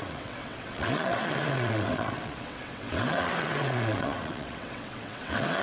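BMW F90 M5 Competition's twin-turbo V8 blipped from idle three times through a Fi Exhaust valvetronic catback with its exhaust valves closed. Each rev rises sharply and falls back toward idle over about a second.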